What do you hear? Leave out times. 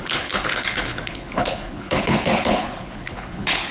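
Plastic bag of shredded cheese being torn open and handled: an irregular run of sharp crinkles and clicks, with a few louder crackles.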